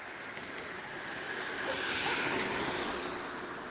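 A passing vehicle: its noise swells, is loudest about halfway through, and fades again.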